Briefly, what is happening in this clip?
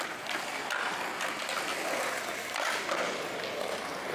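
Skateboard wheels rolling over concrete, broken by several sharp clacks of boards striking the ground.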